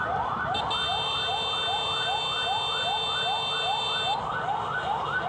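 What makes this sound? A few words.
ambulance siren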